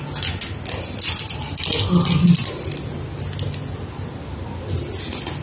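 Small hard plastic clicks and rattles of a Beyblade Burst QuadStrike top being taken apart by hand to switch it into low mode. The clicks come irregularly, with a short lull a little past the middle.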